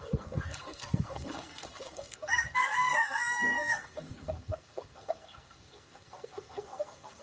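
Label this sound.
rooster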